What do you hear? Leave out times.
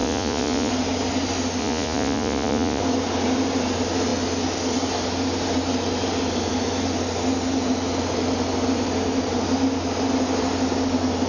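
Gravity-feed air spray gun hissing steadily as paint is sprayed onto a boat hull, over a steady mechanical hum.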